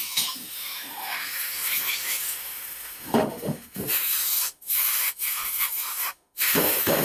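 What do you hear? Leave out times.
Wide rice noodles sizzling in a hot steel wok while a metal spatula stirs and scrapes them across the pan.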